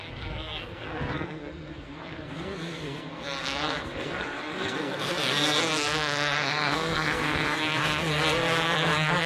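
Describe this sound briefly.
Several two-stroke motocross bikes racing, their engines revving up and down in pitch as they accelerate and shift.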